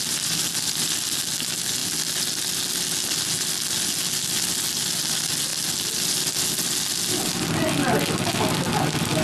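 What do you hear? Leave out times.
Wagyu hamburger patties sizzling on a hot cast-iron grill pan, a dense steady sizzle.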